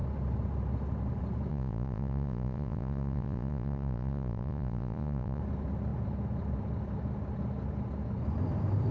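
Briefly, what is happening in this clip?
Caterpillar C13 ACERT inline-six diesel of a NABI 40-SFW transit bus with its ZF six-speed automatic, heard from the rear seats inside the bus. It runs steadily.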